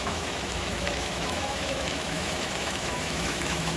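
Onion-tomato masala sizzling in ghee in an aluminium kadhai: a steady, even crackling hiss of the fried-down masala.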